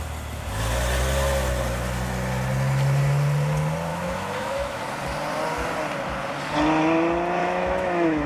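Ferrari F12's V12 engine accelerating hard away, its pitch climbing steadily over a few seconds, then a sudden louder burst of revs about six and a half seconds in that falls away near the end.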